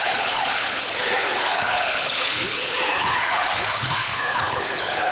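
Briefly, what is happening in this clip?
Basketball dribbled and bounced on a gym floor amid players' voices calling out, in a reverberant sports hall.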